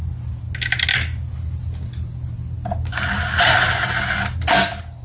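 Cordless power tool being set on the brush cutter's clutch bolts to tighten them. There is a click about a second in, a short rattling whirr of about a second and a half around the three-second mark, and one sharp metallic knock near the end.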